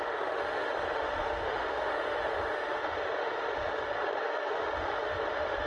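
Steady static hiss from a President Johnny II CB radio's speaker, the receiver's background noise on an empty channel between transmissions.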